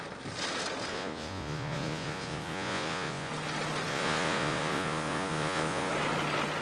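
Car driving on a wet road in rain and wind, a steady rush of rain and road noise around the vehicle. About a second in, a low engine hum rises and then holds steady.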